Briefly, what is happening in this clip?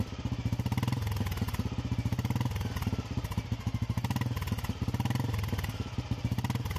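Exhaust of a 1974 Royal Enfield Bullet 350 (B1) single-cylinder four-stroke engine, heard at the silencer.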